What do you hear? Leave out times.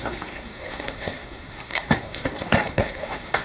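A hand pressing and rubbing a rubber stamp down onto card stock in a stamp-positioning tool.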